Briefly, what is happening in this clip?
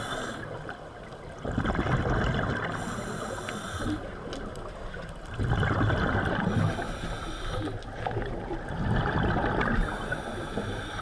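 Scuba regulator breathing underwater.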